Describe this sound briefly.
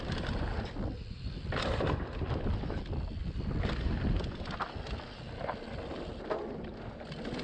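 Mountain bike descending a dirt singletrail: wind buffeting the microphone over the rumble of tyres on dirt, with scattered knocks and rattles from the bike over bumps.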